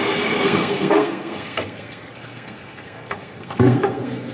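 Clanks and knocks of hand tools and metal parts as a Himalaya ride car is unbolted. A ringing metal clatter fills the first second, then come a few light clicks and one sharp knock near the end.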